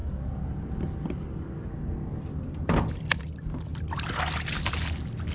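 A wet chenille wash mitt scrubbing and splashing water on an inflatable dinghy's hull, starting about two and a half seconds in. A steady low engine hum runs underneath.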